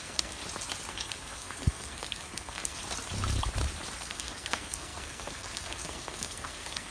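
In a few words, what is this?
ambient noise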